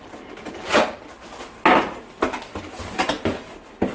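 Cardboard box being opened by hand: a run of short rustles and scrapes as the flaps are pulled open, the loudest a sudden one about two seconds in.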